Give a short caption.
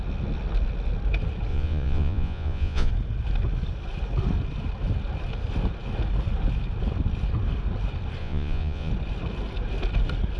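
Wind buffeting the microphone of a camera on a moving bicycle: a steady, heavy rumble, broken by a few sharp clicks.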